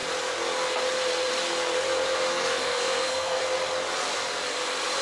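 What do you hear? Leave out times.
Small handheld electric buffer running steadily with a slightly wavering whine, its pad rubbing over a semi truck's windshield to work in the first coat of a glass coating.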